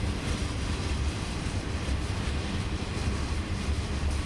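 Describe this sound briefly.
Boxcars of a Union Pacific manifest freight train rolling steadily past, their steel wheels rumbling and clattering on the rails.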